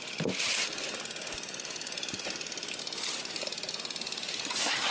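Near quiet room tone broken by a few faint rustles and soft clicks: one knock about half a second in and a small cluster near the end.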